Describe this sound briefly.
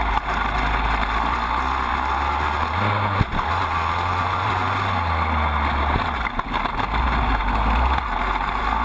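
Dirt bike engine running steadily under load, recorded up close beside the drive chain, with a few brief knocks as the bike rides the track.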